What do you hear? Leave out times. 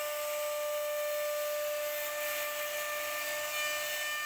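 CNC router spindle running with a steady high-pitched whine over the hiss of its bit cutting into a wooden door panel.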